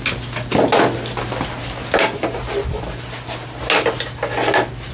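Four short, sharp knocks or clacks spaced a second or two apart, over a steady low hum.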